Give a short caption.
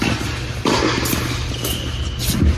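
Scattered knocks and taps in a large indoor tennis hall, over a steady low hum.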